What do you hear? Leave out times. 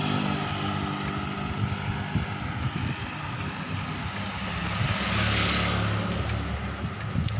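Street traffic noise with a motor vehicle running close by, heard from a moving bicycle with wind on the microphone.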